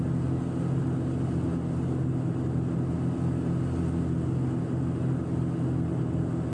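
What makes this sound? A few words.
aircraft engine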